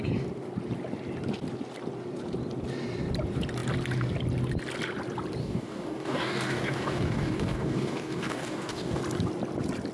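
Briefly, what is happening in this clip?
Indistinct voices over sloshing water, with scattered sharp clicks and knocks.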